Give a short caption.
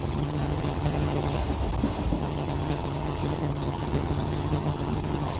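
Passenger train running steadily along the track, heard from inside a coach: a constant rumble of wheels on the rails with scattered light clicks.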